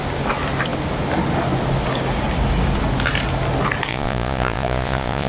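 Footsteps crunching on leaf litter and gravel, with faint scattered clicks, over a steady low engine hum that stops shortly before the end.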